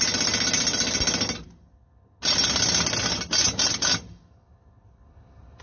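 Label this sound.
impact wrench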